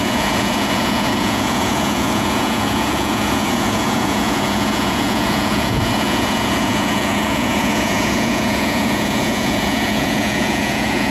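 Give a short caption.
Case IH Quadtrac 620 tractor's large diesel engine running steadily, heard close up from outside the machine, with a constant fan-like whine over the engine noise.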